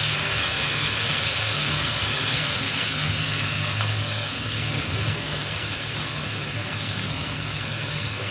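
Steady stovetop hiss with a low hum underneath from a wok cooking over a lit gas burner, and a couple of faint ticks.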